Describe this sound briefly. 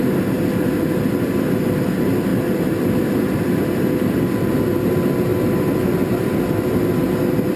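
Ingersoll Rand SSR-EPE25U 25 hp rotary screw air compressor running, a loud steady machine noise with a constant hum-like tone.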